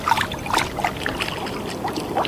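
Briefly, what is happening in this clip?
Small waves lapping and splashing against a kayak's hull, with many irregular little splashes and drips.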